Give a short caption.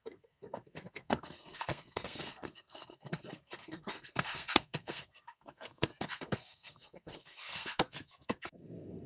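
Seat cover being pulled and tucked around a car seat's bottom cushion: a run of irregular rustles, scrapes and scratches of the cover material against the seat.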